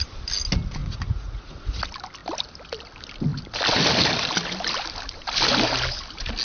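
A northern pike thrashing and splashing at the surface beside a canoe, in two bursts about four and five and a half seconds in. A brief fishing-reel buzz at the very start.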